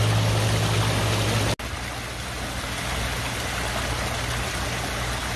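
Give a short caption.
Water from a small garden waterfall running and splashing over rocks into a shallow pebble stream, a steady rushing sound.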